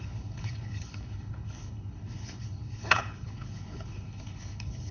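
Hands handling a plastic bear-shaped drinking bottle: faint rubbing and light ticks, with two sharp plastic knocks, the louder one about three seconds in and another near the end, over a low steady hum.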